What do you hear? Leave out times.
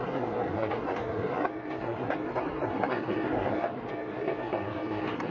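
Keihan Otsu Line electric train running past close by on street-running track.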